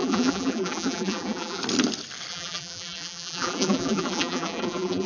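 A stream of water pouring from a pipe and splashing onto the ground, louder in two spells with a quieter dip of about a second and a half near the middle.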